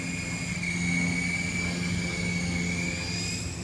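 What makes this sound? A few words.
RC helicopter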